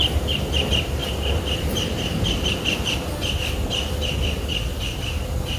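An unseen small animal chirping: a run of short, high chirps at about three to four a second, with a few short gaps, over a low rumble.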